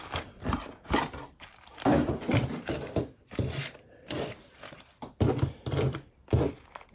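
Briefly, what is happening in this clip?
A shrink-wrapped trading-card box and its foil card packs being torn open and handled: irregular crinkling, tearing and rustling of plastic wrap, cardboard and foil.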